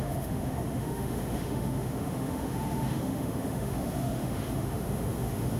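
Steady low rumble of grocery-store room noise, the hum of refrigerated display cases and ventilation, with a few faint steady tones above it.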